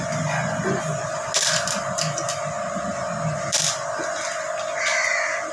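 Sharp clicks and knocks from a speaker driver being handled and fitted into the opening of a home theater tower cabinet: three of them, near the start, about a second in and about three and a half seconds in, over a steady background hum.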